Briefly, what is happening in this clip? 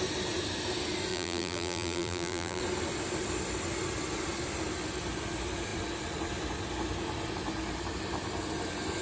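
Studer tool grinding machine running under power, its electric motor and belt-driven spindles giving a steady hum over an even hiss.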